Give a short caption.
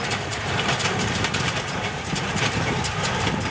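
Tractor engine running while it pulls a small square baler through rice straw, with the baler's pickup and plunger clattering in a dense run of clicks and rattles as it packs the straw into bales.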